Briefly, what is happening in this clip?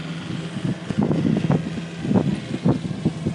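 Pickup truck engine running with a steady low drone, heard from the open truck bed.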